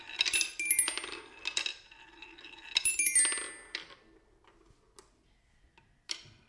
Gesundheitszentrum Bergmannstr. - kugelbahn @ kinder doctor
19.01.2009 11:15
klang einer kugelbahn beim kinderarzt
sound of a ball path toy at the children doctor's practice
Berlin, Deutschland, 19 January 2009, 11:15